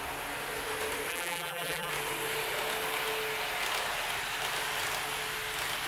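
HO-gauge model train, a KiHa 58 series diesel railcar set, running on the layout's track: a steady hiss of metal wheels rolling on rail with a faint motor hum, a little louder about halfway through.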